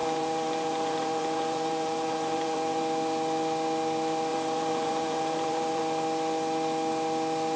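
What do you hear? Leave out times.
Steady drone of a light helicopter in cruise, heard through the headset intercom: an even hum of several steady tones over a constant hiss, with no change in pitch or level.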